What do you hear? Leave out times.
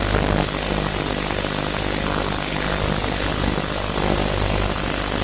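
Sonic Wave 6.5-litre ultrasonic cleaner running a cleaning cycle on brass Meccano gears in its solution: a steady hum with an even hiss over it.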